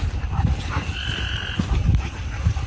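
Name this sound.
dog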